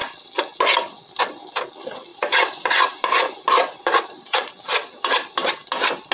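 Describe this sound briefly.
A spoon scraping round a metal pot, stirring corn starch into sizzling melted margarine.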